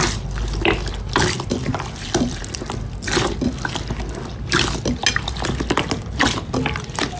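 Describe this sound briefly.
Hands squishing and kneading clear green slime packed with small beads: wet, irregular crackling and clicking.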